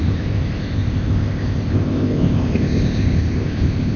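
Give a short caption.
Freight train of autorack cars rolling past.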